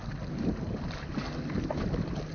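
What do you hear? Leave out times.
Wind buffeting the microphone over a low, steady rumble on open water.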